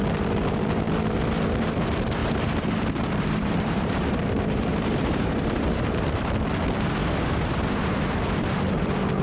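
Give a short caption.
Yamaha R3's 321 cc parallel-twin engine running under a rider's throttle, its pitch drifting up and down, with wind rushing over the onboard microphone.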